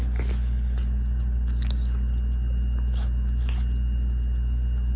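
A cat chewing and biting into a sandwich: faint, scattered small clicks of chewing over a steady low hum.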